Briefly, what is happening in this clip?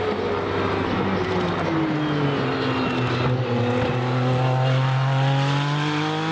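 Turbocharged race car engine running hard, its pitch rising and falling again and again as it accelerates, lifts and changes gear.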